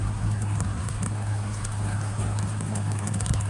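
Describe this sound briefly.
Propeller airplane's piston engine droning as it flies past, a steady low hum, with sharp crackling clicks throughout.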